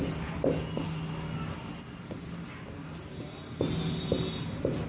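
Marker pen writing on a whiteboard: soft, scattered ticks and strokes of the tip as letters are written, with a faint hum underneath.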